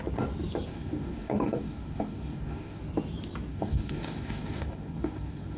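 Scattered small clicks and taps from fingers handling thin wires and a tiny circuit board pressed into soft mounting putty on a wooden bench. There is a quick cluster of ticks early on, a duller knock about three and a half seconds in, and a brief soft hiss just after it.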